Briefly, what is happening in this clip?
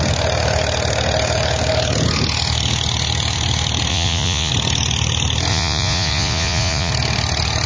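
Tractor-driven wheat thresher running steadily: the tractor's engine and the spinning thresher drum make one continuous mechanical drone.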